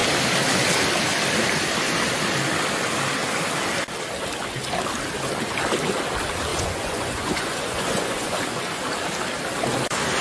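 Floodwater from a breached lake rushing and churning across a submerged road: a steady rush of water noise. The rushing drops out briefly twice, about three and a half and nine and a half seconds in.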